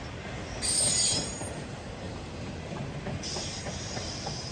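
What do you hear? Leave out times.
BNSF freight train's cars rolling past with a steady low rumble.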